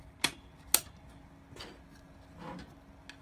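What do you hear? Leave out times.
Irregular clicks and knocks from a small battery-powered desk fan's plastic housing and wire guard being handled and turned.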